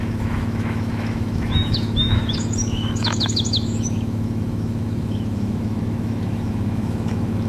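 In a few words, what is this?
bird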